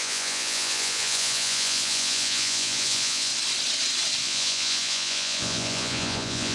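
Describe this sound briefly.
A grain train's hopper cars rolling away over the rails as a steady hiss of wheel and rail noise.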